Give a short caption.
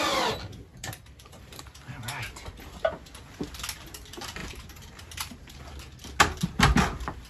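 Cordless drill driving a screw into 2x4 wood blocking: a few short bursts.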